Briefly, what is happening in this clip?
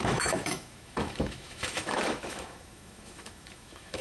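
Sharp metallic clicks and clatter from tools, screws and sheet-metal parts being handled while the screws holding an instrument's shield cover are taken out.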